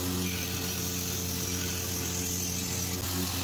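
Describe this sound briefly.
A belt grinder running steadily, its motor humming under the hiss of the abrasive belt grinding a steel blade.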